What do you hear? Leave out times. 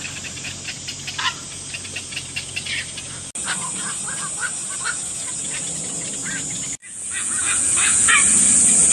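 Birds calling in many short, repeated calls over a steady high hiss.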